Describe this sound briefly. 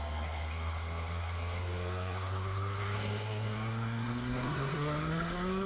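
Motorcycle engine, a 2011 Yamaha, accelerating hard in one long pull.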